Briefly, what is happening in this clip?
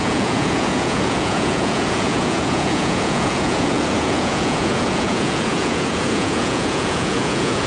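A creek in flood rushing through rocky rapids, a loud, steady noise of fast-flowing floodwater.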